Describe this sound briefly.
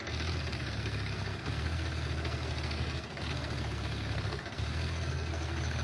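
Farmtrac 6037 tractor's diesel engine running hard as it strains to pull a soil-laden trailer whose wheels are sunk in soft ground. The note dips briefly a few times.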